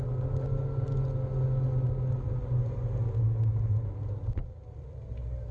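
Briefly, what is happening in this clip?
Onewheel electric board's hub motor whining over the rumble of its tire on pavement. The whine rises and falls in pitch with speed.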